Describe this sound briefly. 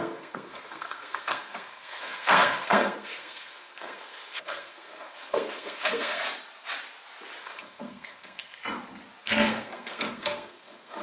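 Hand woodworking on a wooden wardrobe part: scattered knocks and clicks of wood and tools.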